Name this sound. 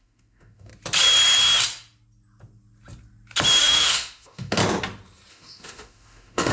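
cordless drill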